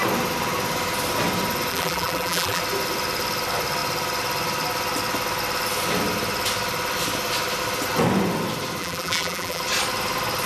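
Steady machine hum with a few constant tones over a hiss of compressed air from a powder spray gun. A few short knocks, the loudest about eight seconds in.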